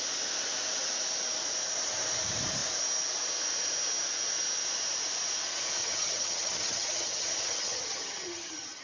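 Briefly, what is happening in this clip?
Canister vacuum cleaner running steadily with a high whine, its exhaust blowing air upward.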